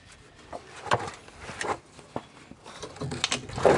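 Scattered knocks and rattles of hand work under a car at a rusted rear coil spring, with a busier run of knocks in the last second.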